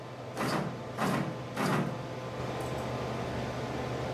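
CNC router's stepper-motor axes jogging the spindle in three short moves about a second in, while the bit is being zeroed over the workpiece, over a low steady hum.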